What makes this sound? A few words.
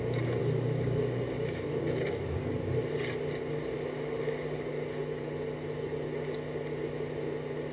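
hum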